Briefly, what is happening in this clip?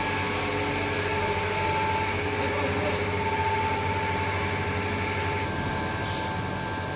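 Continuous namkeen fryer-conveyor machine running: its electric geared motors hum steadily with a held whine.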